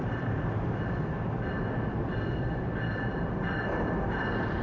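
Amtrak train rolling along the platform track, a steady rumble with a high-pitched squeal of steel wheels on the rails that grows louder about four seconds in.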